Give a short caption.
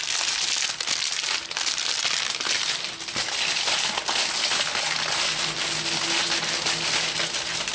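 Clear plastic wrapping sealing a trading-card collector pack crinkling and crackling almost without pause as hands pick and pull at it to break through the seal.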